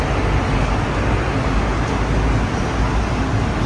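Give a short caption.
Steady city street ambience: a continuous low rumble of road traffic with no distinct events.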